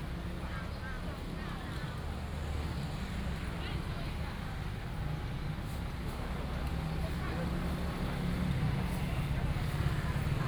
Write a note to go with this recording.
Traditional market, Traffic sound